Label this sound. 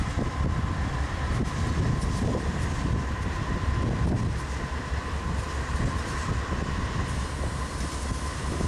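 diesel locomotive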